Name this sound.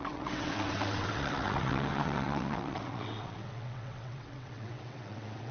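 train and rain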